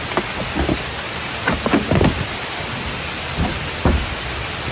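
A few soft knocks and thumps as a mattress is shifted around in the metal load bay of a Land Rover Defender, the loudest cluster about two seconds in.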